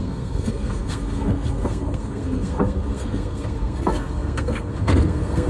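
Inside a BTS Skytrain EMU-B1 car as it stops at a station: a steady low rumble with a faint hum, a few sharp clicks, and a louder thump about four and a half seconds in, around the time the doors open.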